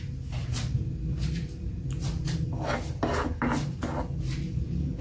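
Metal spoon scraping mashed boiled potato across a wooden cutting board, a run of short irregular scrapes with a few louder ones about halfway through.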